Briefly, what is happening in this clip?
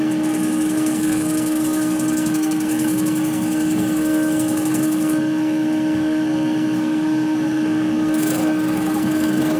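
Sandpaper rubbed by hand in quick back-and-forth strokes over a cured filler patch on a fiberglass tub surround, sanding it flush. A steady droning hum runs underneath.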